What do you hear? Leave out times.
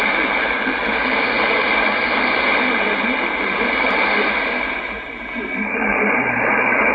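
Shortwave AM reception from a Yaesu FTdx10 transceiver tuned to 15160 kHz: a weak broadcast voice buried in steady hiss and static, too weak to make out the language.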